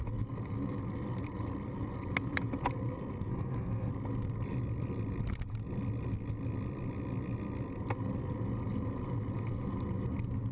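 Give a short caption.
Steady low rumble of wind and road vibration picked up by a handlebar-mounted GoPro on a moving bicycle, with a few sharp clicks scattered through it.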